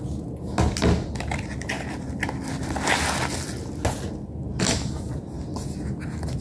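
Makeup palettes and compacts being handled: about half a dozen scattered light clicks and knocks, with some rustling between them.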